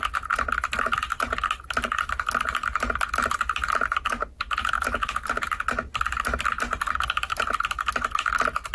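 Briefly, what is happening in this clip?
Steady, fast typing on a GK61x mechanical keyboard with an aluminium plate, Krytox-lubed Tealios v2 linear switches and cherry-profile PBT keycaps: a dense, clacky patter of keystrokes with the spacebar's thocks among them, broken by a few brief pauses.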